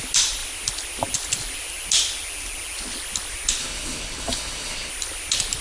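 Computer keyboard keystrokes: a handful of separate key clicks at irregular intervals, as a few keys are pressed one by one.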